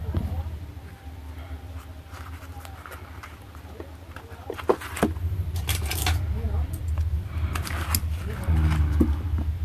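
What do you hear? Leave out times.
Masking tape being pulled and torn off a freshly spray-painted model locomotive body, in short ripping strokes.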